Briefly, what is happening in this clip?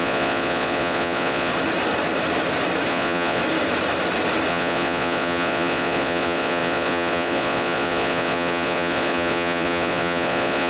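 Steady rushing noise of an aircraft in flight heard from on board, an even roaring hiss that does not change.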